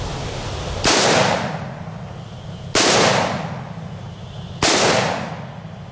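Three rifle shots from a Bushmaster AR-15 with a 16-inch barrel, fired about two seconds apart, each followed by a short echo that dies away.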